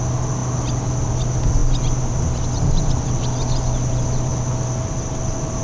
Soundscapes > Urban
AMBSea-Summer The quiet distant shore of Lake Shelby, distant traffic, AC hum, 630AM QCF Gulf Shores Alabama Zoom H3VR
The far side, north shore of Lake Shelby, Gulf Shores, Alabama, 6:30AM - distant traffic, wind, jumping fish, crickets, frogs, AC hum from nearby cabins.
jumping-fish, field-recording, nature, summer, birds, distant-traffic, lake, morning